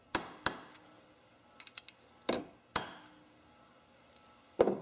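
Hammer tapping a driver tool to drive a new inlet needle seat into a Kohler Command carburetor body clamped in a vise. About six sharp metallic taps come in three groups: three quick ones at the start, two about halfway and one near the end, the loudest.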